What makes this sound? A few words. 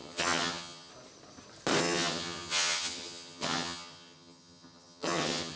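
firework cake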